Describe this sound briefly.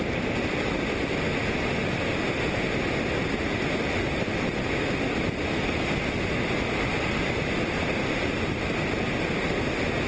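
Helicopter in flight, heard from on board: a loud, steady rush of rotor, engine and wind noise that stays even throughout.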